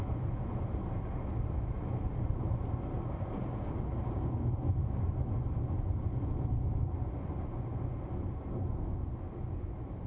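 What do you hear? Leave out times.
Car interior noise while driving on a highway: a steady low rumble of engine and tyres on asphalt.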